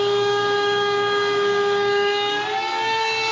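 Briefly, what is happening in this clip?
Table-mounted wood router running at full speed with a steady high whine while a 3/4-inch MDF panel is fed past the bit.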